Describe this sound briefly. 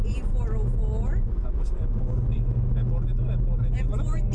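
Car driving at road speed, heard from inside the cabin: a steady low rumble of tyres and engine, with people talking indistinctly over it.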